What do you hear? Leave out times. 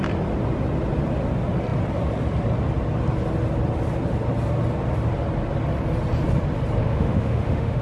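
Steady low rumble of running machinery or an engine, with no clear start or stop.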